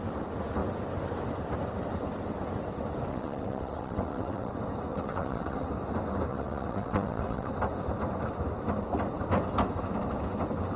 Unnamed Road, Hameln, Germany - BROKEN STONES (On The Assembly Line)
I came as close as possible to the assembly line, which transported broken stones from the lakes. Sounds of stones in movement passing through the filtering machine to its destination I found it attractive so I put the camera some centimeters away from the highest stone.